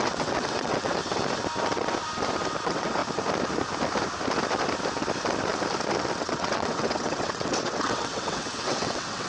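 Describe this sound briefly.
Wind rush and buffeting on the microphone of a camera riding on a moving motorcycle, with road and traffic noise, crackling throughout.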